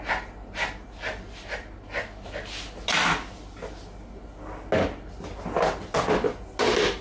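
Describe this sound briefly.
A knife cuts slits into puff pastry on a plastic tray.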